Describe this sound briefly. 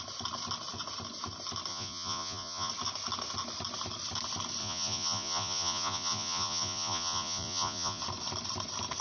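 Model double-acting static steam engine with a slip-eccentric valve gear running fast.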